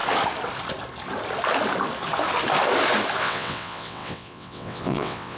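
Pool water splashing and sloshing as a swimmer wades to the edge and climbs out, in swells over the first few seconds, then two short sharp slaps near the end.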